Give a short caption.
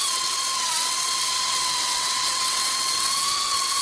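FPV quadcopter's electric motors and propellers whining at a high, near-steady pitch that wavers only slightly with the throttle, over a hiss of rushing air.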